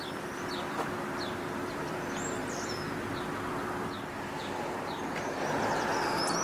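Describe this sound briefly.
Small birds chirping again and again, with a couple of longer warbled calls, over steady outdoor background noise and a faint low hum.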